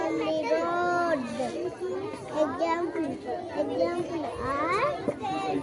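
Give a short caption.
Many children talking at once: a continuous babble of overlapping young voices.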